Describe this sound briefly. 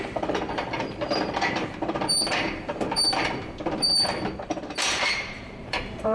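Hand-worked wire-drawing setup in use, sterling silver wire being pulled through a steel draw plate: irregular metallic clicks and knocks from the tongs and bench mechanism.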